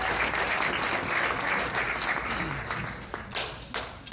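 Audience applauding, the applause dying away about three seconds in to a few last separate claps.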